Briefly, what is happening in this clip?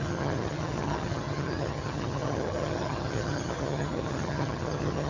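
Several 1/32-scale electric slot cars racing together around a plastic track: a loud, steady din of small motors and cars running along the track, starting suddenly as the race resumes, with motor pitch sliding up and down as cars speed up and brake.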